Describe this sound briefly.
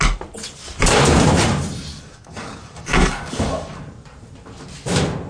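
A scuffle: a man is shoved against metal lockers.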